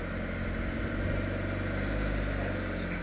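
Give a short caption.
Jeep Renegade engine running at low revs as the SUV creeps forward over rocks.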